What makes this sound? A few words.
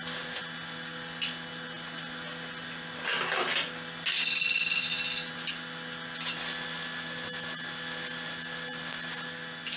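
hum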